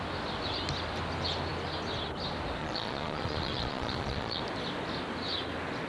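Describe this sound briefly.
Outdoor ambience.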